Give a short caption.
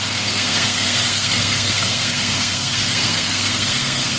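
Cubes of raw pork sizzling steadily in hot oil in a nonstick frying pan, with a few light clicks of a metal spoon stirring the meat.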